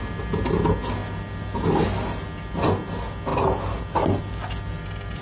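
Scissors cutting through lining cloth along a marked neckline: a series of short snips, irregularly spaced about a second or less apart.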